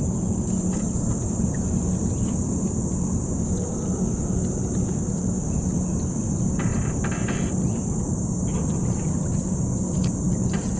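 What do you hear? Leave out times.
Steady high-pitched insect chorus, like crickets, over a steady low hum and rumble.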